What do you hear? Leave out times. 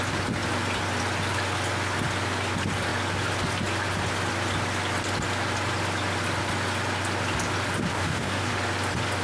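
Reef aquarium's water circulation running.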